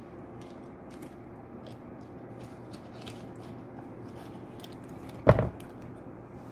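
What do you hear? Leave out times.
Small clicks and crackles of a soda bottle being handled while it is tasted, over a low steady room hum.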